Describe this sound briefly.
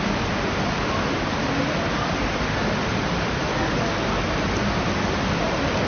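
Heavy rain falling, a steady hiss of rain on the station canopy and tracks.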